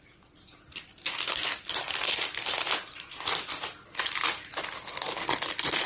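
Clear plastic bag crinkling in irregular bursts as a stack of stickers is handled inside it, starting about a second in.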